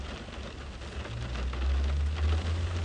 Soundscapes > Nature
rain in car (3)
Was in my car after work and recorded the sounds of the rain hitting from the inside
car, field-recording, nature, rain, rainstorm, storm, thunder, thunderstorm